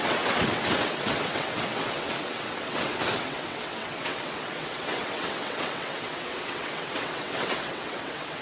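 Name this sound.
rain and wind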